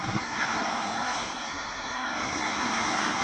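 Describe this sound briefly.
Off-road vehicle's engine working under load as it crawls up a rocky slope, swelling and easing a couple of times, with a few faint knocks from the tyres and suspension on rock.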